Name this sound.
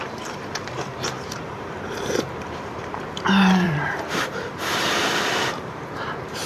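slurping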